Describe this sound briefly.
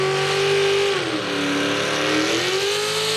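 A diesel pickup's engine running at steady high revs under load while pulling a sled.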